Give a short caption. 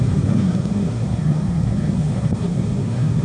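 A steady low rumble of outdoor background noise.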